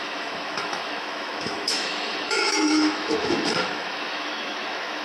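Glass pot lid with a metal rim being set and shifted on a cooking pot of rice: a few light clicks, then a louder clatter with brief ringing about two and a half seconds in, and a few softer knocks after it, over a steady hiss.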